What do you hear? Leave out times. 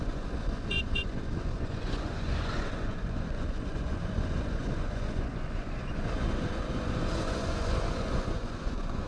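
KTM Duke motorcycle's single-cylinder engine running at road speed under heavy wind rumble on the camera microphone.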